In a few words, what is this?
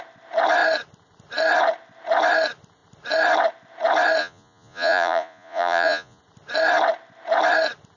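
person retching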